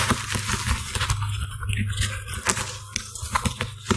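Clip-on lapel microphone being repositioned on a shirt collar: loud rustling, scraping and clicks of fingers and fabric rubbing the mic, over a steady low hum. The mic is being moved because it was picking up noise.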